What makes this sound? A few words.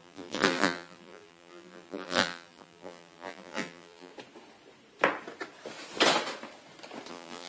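charcoal grill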